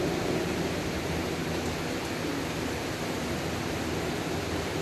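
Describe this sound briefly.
Steady, even hiss with a faint low hum, the kind made by an electric pedestal fan running in a large, quiet room.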